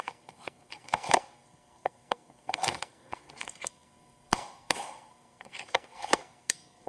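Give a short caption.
A series of sharp knocks and clicks at irregular intervals, some loud and some faint, with quiet gaps between them.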